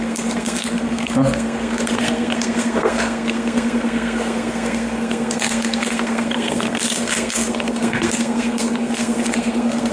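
Scissors snipping open the foil wrapper of a trading-card pack held in a gloved hand, with crinkling of the foil: scattered short snips and crackles, busiest a little past the middle. A faint steady hum runs underneath.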